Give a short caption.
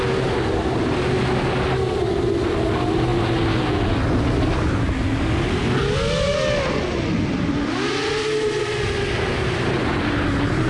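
FPV quadcopter's brushless motors (2507, 1800 kV) and propellers whining, the pitch rising and falling constantly with throttle.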